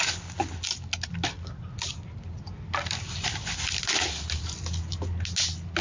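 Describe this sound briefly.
Dry sticks being snapped and broken by hand, a run of sharp, irregular cracks and crunches with the crackle of dry wood and leaves being handled.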